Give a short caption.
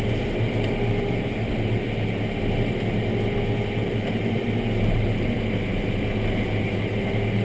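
Big farm tractor's diesel engine running steadily under load, heard from inside the cab while it pulls scraper pans.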